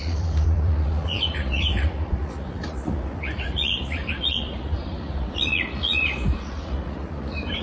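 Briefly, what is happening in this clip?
Wild songbirds chirping and singing, many short calls and trills overlapping throughout.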